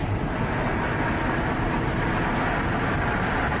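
Steady road and wind noise inside a van driving at highway speed: an even rumble with a faint engine hum.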